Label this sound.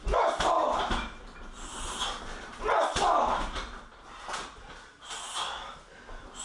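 heavy bag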